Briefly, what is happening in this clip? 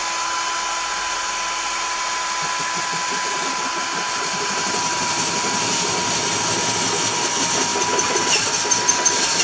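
Cordless drill running steadily, slowly growing louder.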